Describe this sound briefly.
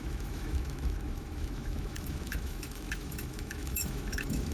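Car cabin noise while driving in heavy rain: a steady low rumble of the car and its tyres on the wet road, with scattered light ticks of rain striking the windshield and roof.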